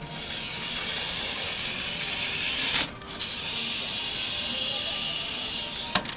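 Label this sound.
toy truck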